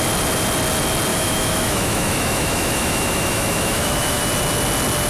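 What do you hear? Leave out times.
70mm electric ducted fan of an RC F-18 jet whining over heavy rushing air noise, heard from a camera mounted on the plane.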